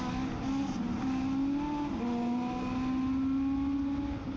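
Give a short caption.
Legend car's Yamaha four-cylinder motorcycle engine heard from inside the cockpit, running steadily at moderate revs.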